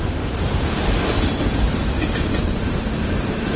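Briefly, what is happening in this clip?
Freight train of autorack cars rolling past: a loud, steady rumble of steel wheels on rail, with irregular clacks as the wheels cross rail joints.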